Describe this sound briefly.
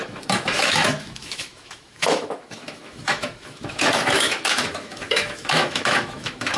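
Cables being unplugged and pulled free inside a steel desktop PC chassis: irregular clicks, rattles and rustling of plastic connectors and wiring against sheet metal.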